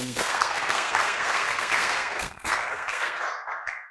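Audience applauding at the end of a talk, dying away near the end, with a man's voice briefly over the start.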